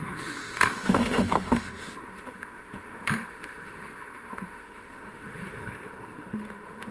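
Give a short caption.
Muffled underwater noise picked up through a waterproof camera housing.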